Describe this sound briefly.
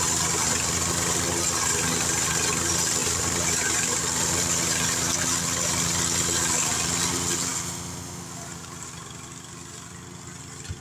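PowerSmart gas push mower's horizontal-shaft engine running steadily under load, its blade cutting through tall grass and weeds.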